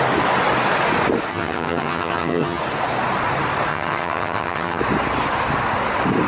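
Road and traffic noise heard from the open top deck of a moving double-decker tour bus: a steady rush with a few dull thumps. A thin high whine comes and goes twice.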